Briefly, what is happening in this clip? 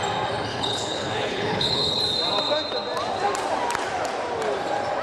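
Live basketball game sound in an echoing gym: a ball dribbling on the hardwood court and players and spectators calling out.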